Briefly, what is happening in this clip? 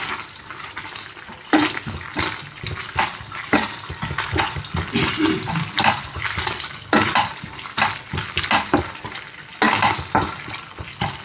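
Spatula stirring thick masala curry gravy in a non-stick pan.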